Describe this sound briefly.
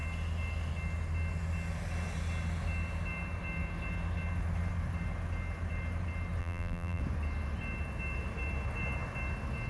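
Railroad crossing warning bell ringing continuously over a steady low rumble of idling traffic.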